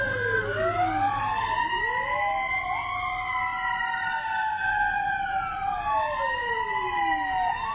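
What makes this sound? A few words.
siren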